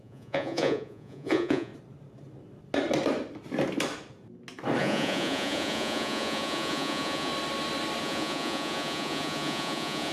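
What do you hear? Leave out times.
Ninja 4-in-1 kitchen system's motor base driving the spiralizer's ribbon disc through a zucchini.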